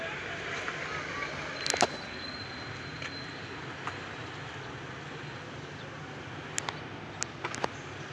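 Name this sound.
traffic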